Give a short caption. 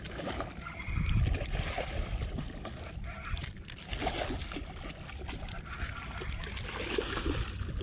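A hooked fish splashing in shallow water as it is reeled in to a muddy marsh bank.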